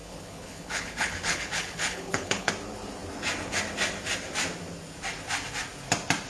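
Lemon rind being grated on a hand grater: quick rasping strokes, about four a second, in three runs with short pauses between, starting about half a second in.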